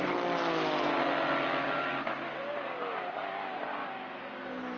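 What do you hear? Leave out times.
GT race cars braking hard for a corner one after another, their engine notes falling in steps as they downshift. Several cars come through in turn, each a fresh swell of engine sound.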